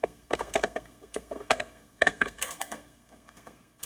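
Phillips screwdriver turning a screw out of the rear panel of a steel PC case: a run of small, irregular metallic clicks and rattles, with a couple more near the end.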